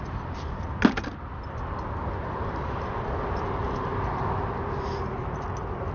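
Steady wind rumble on the microphone, with a single sharp metallic clank about a second in.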